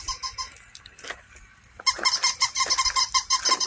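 Toy puppy giving a rapid run of high, squeaky yips, about eight a second. It stops a little under a second in and starts again about two seconds in.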